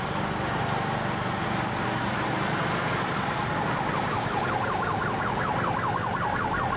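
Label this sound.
siren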